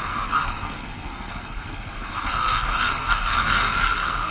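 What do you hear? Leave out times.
Kawasaki KLR single-cylinder dual-sport motorcycle running as it rides a rough dirt road, swelling and easing in waves, with wind on the helmet-mounted microphone.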